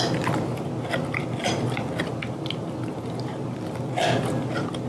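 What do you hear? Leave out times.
A dog chewing a rawhide strip: irregular gnawing clicks and wet crunches, with several louder crunches.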